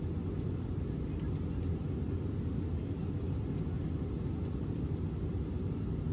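Steady low roar of engine and airflow noise inside the cabin of an Airbus A319-100 airliner descending on approach.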